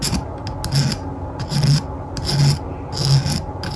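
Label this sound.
metal file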